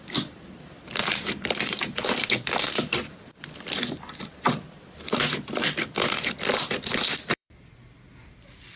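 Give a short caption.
Hands pressing, folding and kneading slime, giving clusters of sharp crackles and pops.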